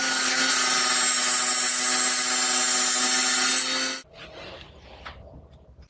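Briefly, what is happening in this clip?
Table saw running and ripping white melamine-faced board, a steady motor whine with a hiss from the cut.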